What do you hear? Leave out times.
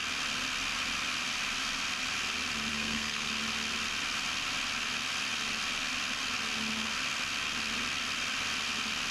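Steady drone of a Cessna 172's piston engine and propeller with wind rush, heard from inside the cabin in cruise flight. It stays at an even level throughout, with a faint low hum that comes and goes.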